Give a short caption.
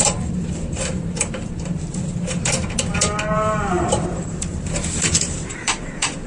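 Small metal clicks and taps as a TVS 50 moped's brake cables and their fittings are worked onto the drum-brake hubs by hand.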